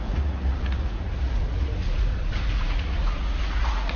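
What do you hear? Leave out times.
Wind buffeting the microphone in a steady low rumble, over a hiss of street and water noise.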